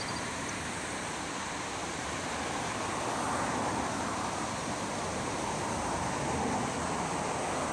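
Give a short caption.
Steady road traffic, cars passing on a busy riverside drive, the noise gently swelling and easing as vehicles come and go.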